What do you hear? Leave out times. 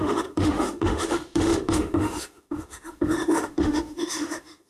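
Chalk writing on a blackboard.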